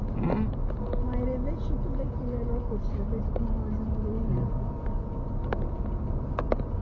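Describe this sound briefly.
Car interior while driving: a steady low engine and road rumble.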